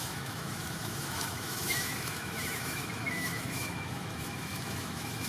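Steady low outdoor background rumble, with brief rustles of dry leaves as baby monkeys wrestle on the leaf-littered ground, and a faint short high squeak about one and a half seconds in.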